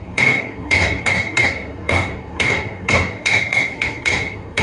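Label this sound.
hammer and anvil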